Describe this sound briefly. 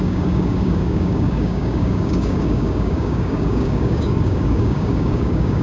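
Steady cabin noise inside a Boeing 737-700: engine and airflow rumble heard from a window seat.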